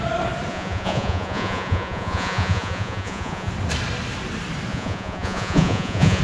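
Ice hockey game in an indoor rink: sticks, skates and puck on the ice with sharp knocks against the boards and glass, the loudest two thuds near the end, over a murmur of spectators.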